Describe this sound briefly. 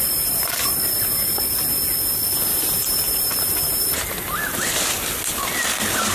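Clear plastic stretch wrap being pulled off the roll and drawn across a bamboo frame.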